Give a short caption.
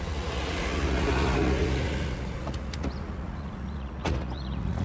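Vehicle engine idling steadily.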